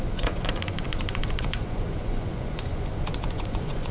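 Keys being pressed on a TI-89 Titanium graphing calculator: a quick run of about a dozen clicking keypresses in the first two seconds, then a few single presses.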